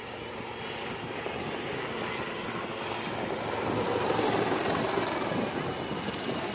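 Navy helicopters flying low overhead: a steady rotor and engine noise that swells to its loudest a little past the middle as they pass, then eases slightly.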